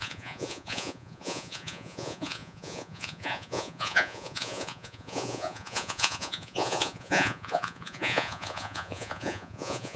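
Close-up eating sounds: irregular chewing, lip-smacking and slurping, with scattered small clicks.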